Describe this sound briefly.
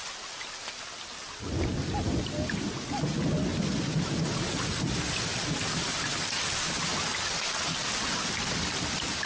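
Thunderstorm: rain falling steadily, with repeated rolls of low thunder.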